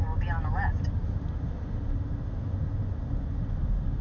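Steady low rumble of a car's engine and tyres on the road, heard inside the cabin while driving.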